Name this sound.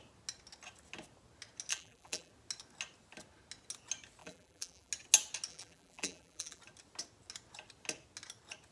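thread tap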